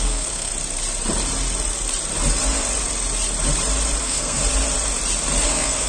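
Chevrolet Astra's Flexpower four-cylinder engine running steadily after its revs come back down, with no knocking heard. The intermittent knock came from one faulty fuel injector, now replaced.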